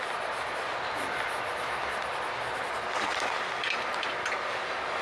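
Steady running noise inside a commuter train car in motion, with a few sharp clicks and rattles about two and a half to four seconds in.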